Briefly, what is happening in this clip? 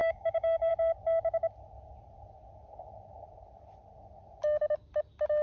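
Morse code (CW) on an Elecraft KX2 transceiver: one steady tone keyed on and off in several runs of dots and dashes during an exchange of calls and signal reports. Between the runs there is the hiss of the radio's narrow CW filter.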